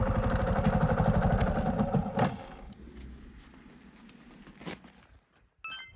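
Suzuki GrassTracker BigBoy's single-cylinder four-stroke engine idling with an even beat, then shut off with a click about two and a half seconds in, the engine sound dying away.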